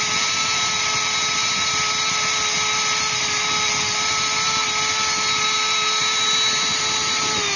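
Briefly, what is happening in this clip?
The 1500-watt motor of a Samsung VC6015V vacuum cleaner is running, its power set by moving the regulator's slide control with pliers.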